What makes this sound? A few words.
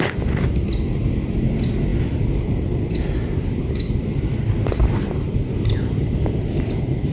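animal calls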